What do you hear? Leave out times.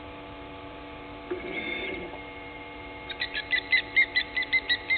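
A night animal calling.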